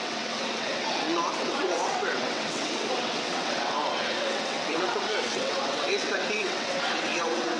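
Indistinct chatter of many people talking in a busy fast-food restaurant dining room: a steady babble of overlapping voices with no words standing out.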